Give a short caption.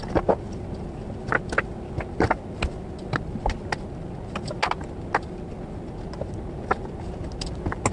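Wooden jigsaw puzzle pieces being picked up, shuffled and set down on a cork board: faint, irregular clicks and light scrapes.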